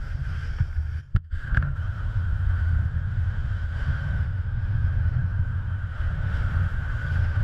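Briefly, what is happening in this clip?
Wind buffeting a GoPro camera's microphone while skiing downhill, a steady rumble, over the hiss of skis sliding on snow.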